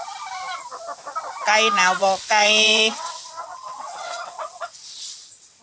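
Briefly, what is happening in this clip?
A flock of hens clucking softly on and off, with short wavering calls, between a woman's spoken words.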